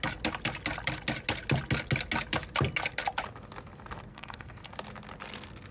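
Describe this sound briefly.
Wire whisk beating eggs in a bowl.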